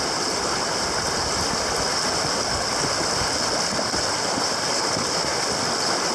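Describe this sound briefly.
Small river rapids rushing over rocks.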